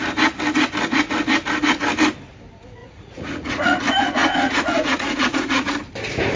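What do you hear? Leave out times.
Hand saw cutting through a long wooden pole with quick, rhythmic back-and-forth strokes.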